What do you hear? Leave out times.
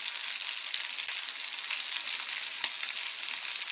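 Vanjaram (seer fish) slices shallow-frying in oil on a dosa tawa: a steady sizzle with fine crackling and spitting.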